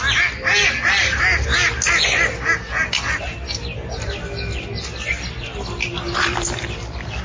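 A quick run of repeated honking calls from domestic waterfowl, with a single sharp click a little after two and a half seconds in and fainter calls later.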